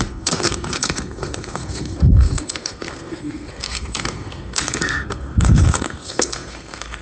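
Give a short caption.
Trading card pack wrapper being torn open and crinkled, with a few low thumps among the crackles.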